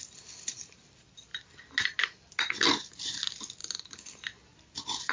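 Dried herbs and stems crackling and crunching between the fingers as they are pressed into a glass jar, in scattered short crackles that are loudest about one and a half and two and a half seconds in.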